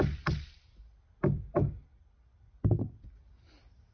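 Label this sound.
hammer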